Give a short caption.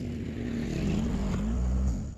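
Pickup truck engine running as the truck drives in, its pitch rising and falling.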